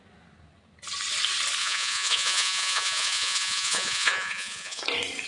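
Sliced onions dropped into hot olive oil in a cast iron kadai, sizzling loudly from about half a second in, with a few sharp clicks near the end as the steel plate is emptied.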